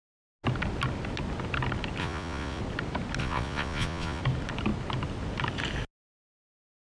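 Silent at first. Then irregular small clicks and ticks over a faint low rumble, cut off abruptly about five and a half seconds in.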